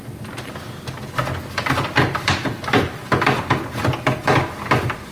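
Screwdriver turning a screw out of the plastic underside of a Tandy Color Computer 3 case: faint, irregular clicks and scrapes, several a second.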